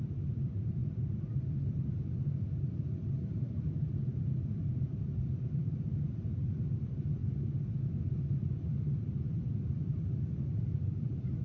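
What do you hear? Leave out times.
Steady low rumble of airflow and engines heard inside the cabin of a Boeing 787-9 airliner in flight.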